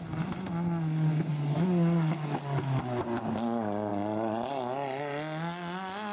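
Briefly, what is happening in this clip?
Ford Escort WRC and RS Cosworth rally cars' turbocharged four-cylinder engines revving hard as the cars accelerate past one after another. Each run climbs in pitch and drops at gear changes, and the runs are joined by abrupt cuts.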